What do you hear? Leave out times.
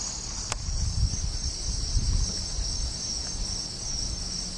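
A steady, high-pitched insect chorus of trilling and buzzing that shifts slightly in pitch a few times, with low rumbles under it at times.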